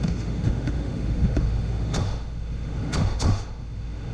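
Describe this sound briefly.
Hand tools clicking and knocking on the metal housing of an air-conditioner fan motor as it is worked on.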